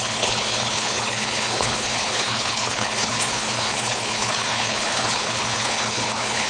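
Beef and onions sizzling softly in a pot on the stove, a steady hiss over a low constant hum, with a couple of faint clicks.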